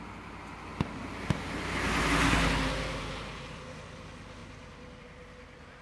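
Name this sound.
fireworks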